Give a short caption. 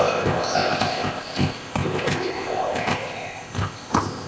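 Basketball players calling and shouting to each other during a game, louder in several stretches, over the repeated thuds of a basketball bouncing on the court.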